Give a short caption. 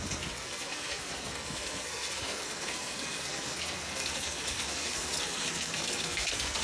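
Hail falling on a concrete porch and lawn: a steady hiss of many small sharp hits.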